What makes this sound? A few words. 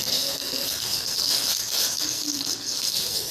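plastic bag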